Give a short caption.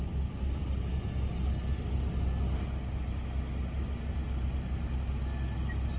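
Heavy diesel engine of road-construction machinery running steadily with a deep low drone.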